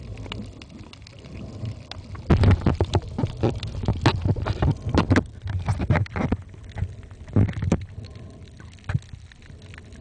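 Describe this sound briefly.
Underwater noise picked up by a snorkeler's camera below the surface: a steady low rumble of moving water with scattered crackling clicks.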